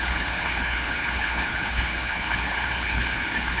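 Steady hiss of receiver static from a Galaxy DX-959 CB radio's speaker, with a low hum underneath.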